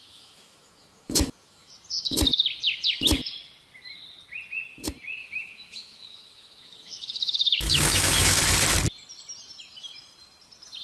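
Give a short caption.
Small birds chirping and trilling throughout. Several rushes of grainy noise from sand and gravel being scooped and poured by hand.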